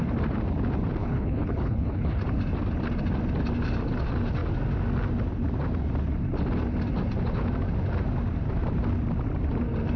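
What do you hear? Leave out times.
Side-by-side UTV engine running at speed on a rough dirt track, a steady drone whose pitch wavers as it slows and speeds up, with wind buffeting the microphone and frequent knocks and rattles from the bumps.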